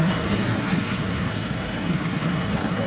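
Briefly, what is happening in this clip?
Diesel engine of a mini excavator running steadily under work.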